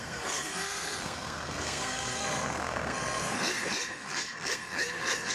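Several 1/8-scale RC race cars running on the track, their engines overlapping and repeatedly rising and falling in pitch as they accelerate and brake, the quick up-and-down sweeps clearer in the last two seconds.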